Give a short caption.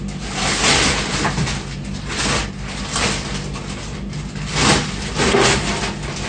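Irregular knocks, light clatter and rubbing of household items being handled and wiped during kitchen cleaning.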